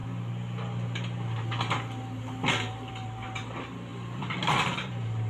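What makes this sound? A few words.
excavator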